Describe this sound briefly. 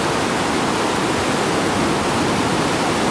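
White water of a fast mountain torrent rushing over boulders, a dense steady rush.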